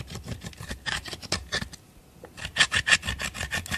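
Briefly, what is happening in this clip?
A pointed metal tool scraping and crumbling pressed eyeshadow out of the pans of a palette.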